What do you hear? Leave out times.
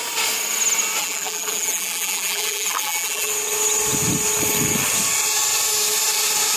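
JR Forza 450 radio-controlled helicopter flying, its rotor and motor whine rising and falling in pitch as it manoeuvres.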